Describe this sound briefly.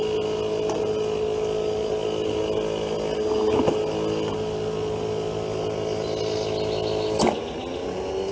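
Automatic dog ball launcher's electric motor humming steadily.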